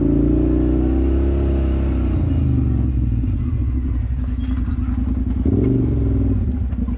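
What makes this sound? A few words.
vehicle engine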